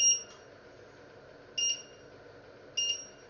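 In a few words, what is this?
hob controls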